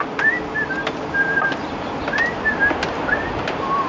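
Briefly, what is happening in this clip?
A string of short whistled notes, several rising in pitch, at irregular intervals over a steady background hiss, with a few faint clicks between them.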